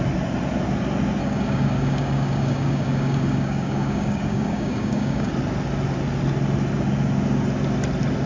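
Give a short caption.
Cement carrier's diesel engine droning as the ship passes.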